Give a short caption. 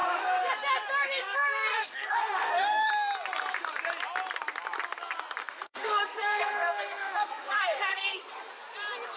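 Many voices on a football sideline shouting and calling out at once, overlapping throughout.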